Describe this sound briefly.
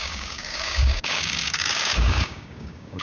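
Press cameras' shutters clicking in quick runs, with rustling and shuffling in the room.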